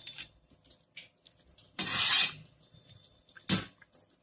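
A spoon scraping and knocking in an aluminium pot while stirring biryani rice. There are a few faint clicks early on, one loud scrape about two seconds in, and a single sharp knock near the end.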